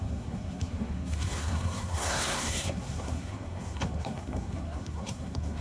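Silicone spatula stirring thick chocolate mousse batter in a non-stick pot, with light, irregular clicks and scrapes against the pot's sides and bottom. A brief louder rush of noise comes about one and a half seconds in, over a steady low hum.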